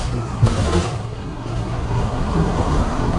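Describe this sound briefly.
MAZ-107 city bus driving, heard from inside the cabin: a steady low diesel engine rumble and road noise, with the engine note shifting as it pulls away and changes speed. A few sharp clicks or rattles come from the cabin along the way.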